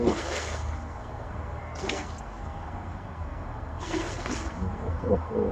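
Hooked fish splashing and thrashing at the water surface while being played on a rod, three splashes with bubbly gurgles between them.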